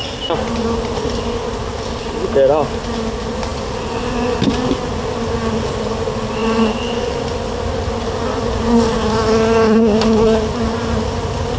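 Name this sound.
honey bees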